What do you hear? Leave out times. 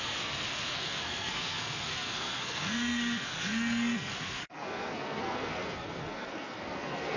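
Storm wind and heavy rain in a steady rushing roar.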